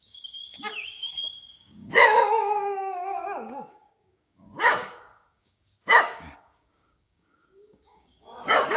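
A dog barking in several separate bursts. The longest and loudest is a drawn-out, wavering bark about one and a half to three and a half seconds in, followed by two short sharp barks and another burst near the end.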